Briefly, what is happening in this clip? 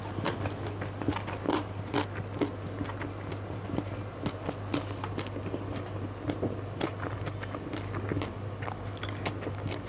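Close-miked eating sounds of fried gourami and rice eaten by hand: chewing, crunching and small wet mouth clicks scattered throughout.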